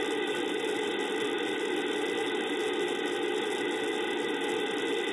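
Steady FM radio static, a loud hiss with faint steady tones in it, from an RTL-SDR receiver in narrowband FM with the squelch open on the ISS downlink at 145.800 MHz. It is the sound of no signal: the station's transmitter is off between transmissions.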